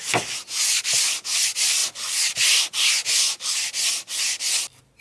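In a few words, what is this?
sandpaper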